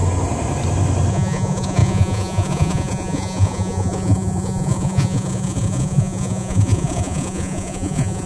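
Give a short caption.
Radio-controlled scale rock crawlers' electric motors and geared drivetrains whining and changing pitch as they crawl up a granite slab, with a few sharp clicks and knocks of tyres and chassis on the rock. A steady high-pitched drone runs underneath.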